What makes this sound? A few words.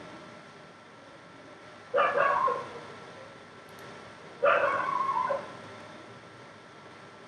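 dog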